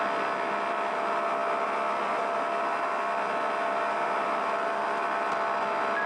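Can-Am UTV engine running at a steady pitch while the car drives a rocky dirt road, with tyre and wind noise mixed in. Late on there is a single sharp knock.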